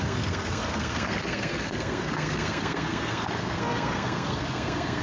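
Steady street ambience: road traffic running past, with a faint engine hum at times.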